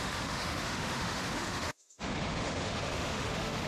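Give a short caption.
Charpa Falls, a large waterfall in heavy monsoon-season flow, rushing and crashing over rocks in a steady, dense roar.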